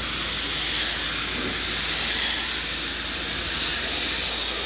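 Pressure washer jet hissing steadily as it rinses loose dirt off wet sandstone paving slabs, over a constant low drone from the machine.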